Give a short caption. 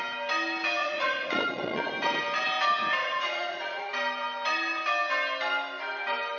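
Change ringing on a ring of six church bells, tenor 7-3-11 cwt in B-flat, with the bells struck one after another at a steady, even pace.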